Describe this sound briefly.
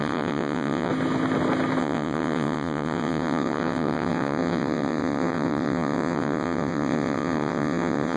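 Outboard motor of a Tracker Pro Team 185 bass boat running steadily at planing speed, a low even drone under rushing wake water and wind noise.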